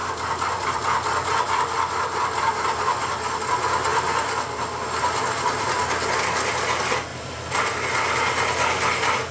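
Wood lathe spinning a Bradford pear bowl blank while a 2-inch Forstner bit, held in the tailstock's drill chuck, bores into the centre: a steady grinding, rasping cut over the lathe's hum, easing briefly about seven seconds in, then resuming.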